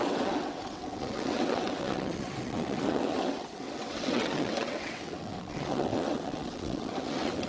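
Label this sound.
wind noise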